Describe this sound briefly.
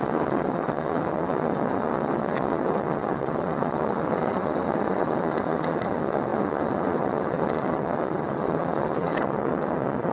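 Steady wind rushing over the microphone of a camera on a road bicycle descending at speed, with a few faint ticks scattered through it.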